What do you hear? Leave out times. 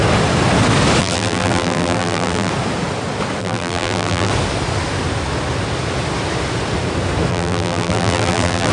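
Storm surf: heavy waves breaking and crashing.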